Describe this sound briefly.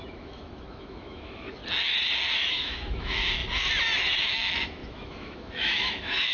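A flock of sulphur-crested cockatoos screeching.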